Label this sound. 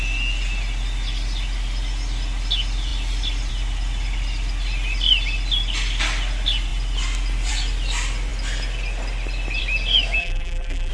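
bird calls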